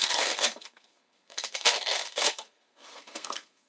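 Three loud bursts of rustling and scraping as 187 Killer protective pads and their straps are handled close to the microphone.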